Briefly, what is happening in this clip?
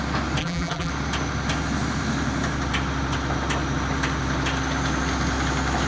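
Heavy diesel engine of a crawler excavator running at a steady idle while the machine works its arm.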